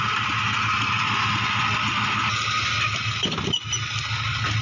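1997 Suzuki Carry (Carreta) engine idling steadily and smoothly, with a couple of knocks about three and a half seconds in.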